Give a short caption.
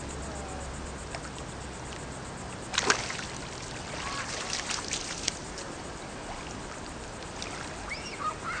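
Shallow surf water splashing and dripping as a landing net holding a spotted seatrout is scooped and lifted out of the water.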